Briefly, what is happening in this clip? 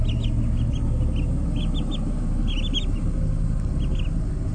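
Young chicks and ducklings peeping: many short, high cheeps in quick, irregular runs over a steady low rumble.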